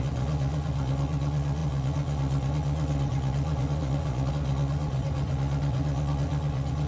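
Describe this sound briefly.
1984 Chevrolet K20 pickup's carbureted engine idling steadily, its choke already kicked down.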